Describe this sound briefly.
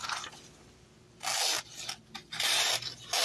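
Small carbon-steel Case pocketknife blade slicing through a sheet of magazine paper in about five short strokes, each a brief papery tearing hiss. The edge is dulled after cutting cardboard, so it drags and tears through the paper rather than gliding.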